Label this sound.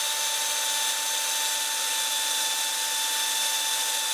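electric drill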